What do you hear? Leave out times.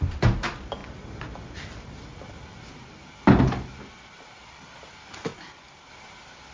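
Door and household knocks in a small room.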